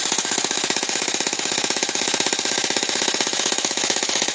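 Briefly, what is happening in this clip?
Handheld demolition hammer (jackhammer) breaking rock.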